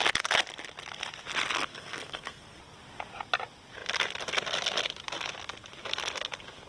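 Crinkling and rustling in several short bursts as sausage is handled and sliced with a knife over a pizza.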